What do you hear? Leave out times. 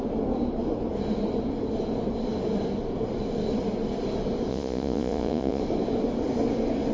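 Interior running noise of an MTR SP1900 (IKK) electric train under way.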